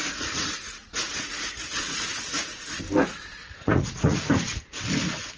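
Thin clear plastic bag crinkling and rustling as it is gripped and pulled at to get it open.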